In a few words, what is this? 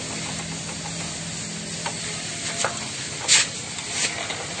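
hand tools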